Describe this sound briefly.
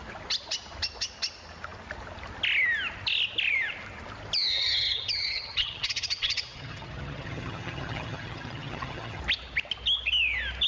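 A small songbird singing sharp 'tembakan' phrases: quick runs of high chipping notes and downward-slurred whistles, repeated in bursts with short pauses between.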